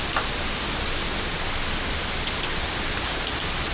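Computer mouse button clicking in three quick pairs, each a press and release or a double click, over the steady hiss of a microphone's noise floor with a faint high steady tone.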